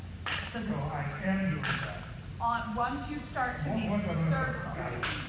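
Indistinct voices talking over a steady low hum, with a few sharp clicks.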